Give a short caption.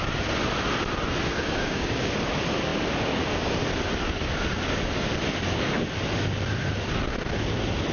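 Freefall wind rushing over a head-mounted camera's microphone: loud, steady, rough rush of air, its hiss dulling briefly a couple of times as the body position shifts.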